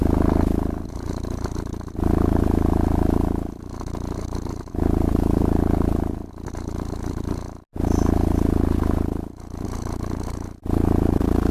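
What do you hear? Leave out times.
Domestic cat purring steadily as it is brushed and stroked.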